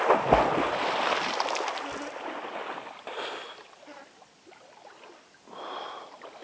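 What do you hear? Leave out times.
Water splashing as a person swims out into a river.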